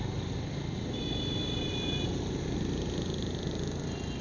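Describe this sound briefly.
Motorcycle engine running steadily while riding through city traffic.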